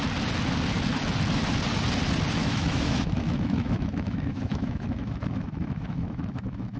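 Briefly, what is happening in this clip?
Toyota Celica GT-Four ST165's turbocharged four-cylinder engine running hard at circuit speed, heard through heavy wind rush on an outside-mounted microphone.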